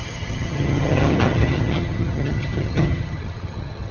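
Seibu 2000-series train's air-operated doors closing: a hiss of air, the sliding doors rumbling, and a sharp thump as they shut about two and a half seconds in.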